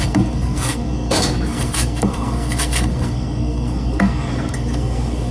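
An apple being peeled by hand with a large kitchen knife: faint cutting and scraping of the skin, with a few small sharp clicks spread through, over a steady low hum.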